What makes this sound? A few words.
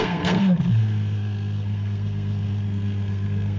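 car engine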